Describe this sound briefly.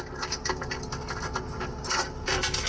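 Heavy steel tow chains and hooks clinking and rattling in runs as they are handled and stowed on a tow truck's deck.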